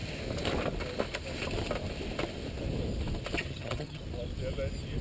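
Wind buffeting a microphone mounted on a hang glider's frame, a steady low rumble, with scattered clicks and knocks from the glider's frame, wires and harness being handled.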